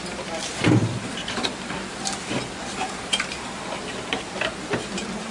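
Circuit boards and wiring being handled on a workbench: scattered light clicks and knocks, with one louder thump about half a second in.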